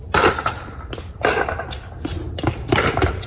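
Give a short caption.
Pickleball rally.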